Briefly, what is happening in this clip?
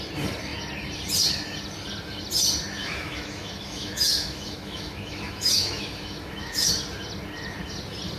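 Embroidery needle and thread pulled through fabric stretched taut in a hoop: a string of short scratchy rasps.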